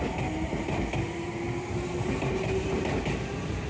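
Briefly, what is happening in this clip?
A Seibu 20000 series electric train's Hitachi IGBT-VVVF inverter and traction motors as it pulls away from a stop.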